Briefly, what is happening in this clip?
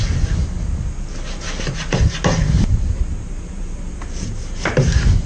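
Kitchen knife slicing fish fillets and cutting a lime on a plastic cutting board: a series of knocks and scraping strokes.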